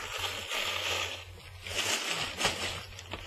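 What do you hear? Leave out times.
Tissue paper and plastic wrapping rustling and crinkling in uneven bursts as hands unwrap a shoe in its box.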